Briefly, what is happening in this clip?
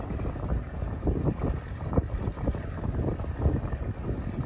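Wind buffeting the microphone in irregular gusts over a steady low rumble.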